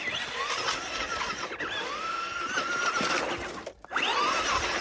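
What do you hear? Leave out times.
Electric RC truck's motor whining, its pitch rising and falling as the throttle is worked while the wheels churn through snow.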